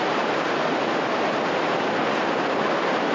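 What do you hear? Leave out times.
Small waves breaking and washing up a sandy beach: a steady surf hiss that swells and eases with each wave.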